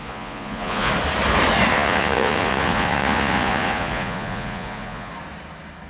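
Class 390 Pendolino electric express train passing through a station at speed: a rushing pass-by that swells about a second in, stays loud for a few seconds, then fades away.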